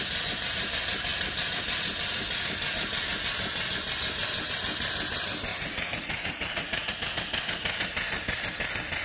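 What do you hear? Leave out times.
Single-cylinder vertical steam engine, 3-inch bore and 4-inch stroke, running at about 200 rpm on 35 psi of boiler steam: its exhaust chuffs in a fast, even rhythm over a steady hiss of escaping steam.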